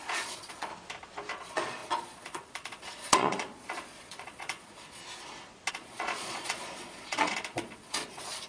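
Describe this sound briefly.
Stamped sheet-metal motherboard I/O shield being pressed and snapped into a computer case's rear opening: irregular metallic clicks, snaps and short scraping rattles as it is worked into place.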